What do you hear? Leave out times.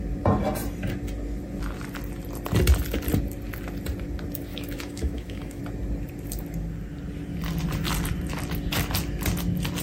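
Silicone spatula pressing and spreading soft bread cubes across a metal plate: quiet, irregular soft crunching and scraping, with a few light knocks against the plate.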